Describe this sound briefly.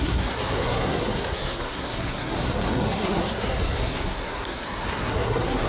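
Wind buffeting the microphone in uneven low rumbling gusts over a steady rushing hiss.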